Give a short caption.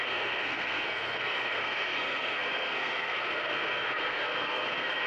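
Boeing 737 twin jet engines running.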